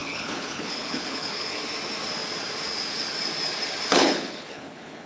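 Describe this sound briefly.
A battery-powered ride-on toy car's electric drive motors whine steadily as its wheels roll over a hard floor.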